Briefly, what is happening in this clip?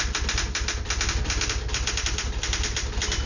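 Fast, continuous typing on a 1958 Royal FP manual standard typewriter: a rapid, steady stream of key strokes.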